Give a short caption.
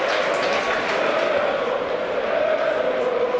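Football stadium crowd of supporters chanting and singing steadily, many voices blended into a held, wavering tune over general crowd noise.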